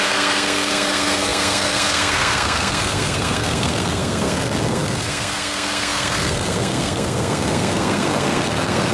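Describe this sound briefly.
Helicopter engine and rotor noise heard from inside the cabin in flight: a loud, steady rush.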